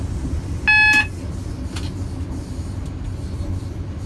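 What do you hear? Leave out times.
A Class 319 electric multiple unit running towards Brighton, heard from the cab: a steady rumble of wheels on rail.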